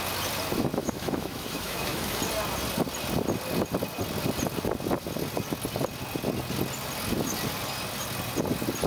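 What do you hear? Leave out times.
Ride noise inside an open pedicab moving along a city street: wind buffets the microphone in irregular gusts over tyre and road noise, with traffic around.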